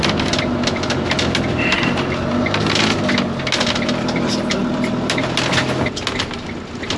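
Motorhome engine running at low speed during a U-turn, with many irregular clicks and crackles over it. The engine hum eases about five and a half seconds in.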